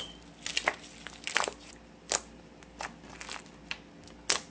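Thick glittery slime with mixed-in beads being pressed and stretched by hand, giving scattered crackling clicks and pops, several over a few seconds.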